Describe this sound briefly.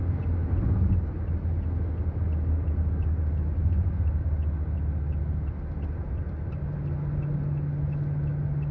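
Car driving at highway speed, heard from inside the cabin.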